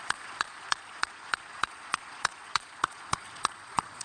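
One person's hand claps close to the microphone, steady and even at about three claps a second, stopping shortly before the end.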